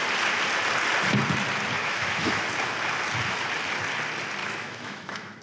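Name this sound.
applause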